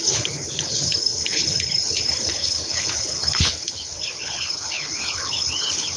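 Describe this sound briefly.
Insects shrilling steadily in one thin high tone.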